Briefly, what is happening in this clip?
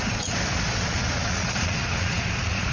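Bottle gourd being cut by hand on a floor-mounted curved boti blade, with a few sharp clinks and knocks as the pieces go into a steel bowl and are handled in it.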